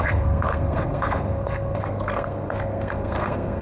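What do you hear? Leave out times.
Metal spoon stirring catfish feed pellets in a plastic bowl: irregular sharp clicks and scrapes as the spoon and pellets knock against the bowl. A steady low hum runs underneath.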